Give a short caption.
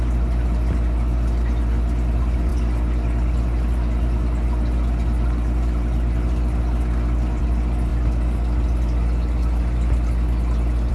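Aquarium filter running: a steady low hum with water trickling and pouring.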